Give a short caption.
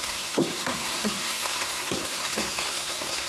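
Burger steak, onions and eggs sizzling on a stainless steel barbecue hotplate, with a steel spatula knocking and scraping against the plate several times.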